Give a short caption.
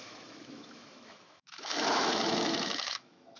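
Humpback whales surfacing and blowing.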